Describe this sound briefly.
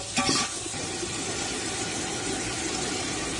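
Shallots, garlic and tomatoes sizzling steadily in oil in a metal pot as the tomatoes are sautéed down. The mixture is stirred.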